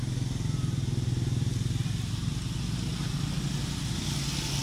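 A motor vehicle engine running steadily nearby, a low hum that is strongest in the first couple of seconds.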